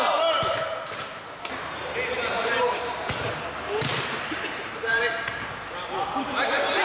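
Men shouting across a minifootball pitch, with a few sharp knocks of the ball being kicked.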